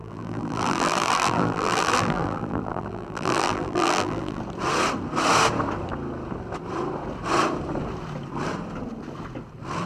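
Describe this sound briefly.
Supercharged Toyota 2UZ-FE V8 in a 1994 Toyota pickup, revved hard in repeated short bursts, often in pairs, as the truck drives through mud.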